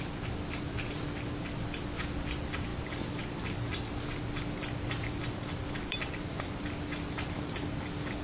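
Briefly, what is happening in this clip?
Orange tabby cat eating from a food bowl: faint, steady crunching chews made of many small clicks.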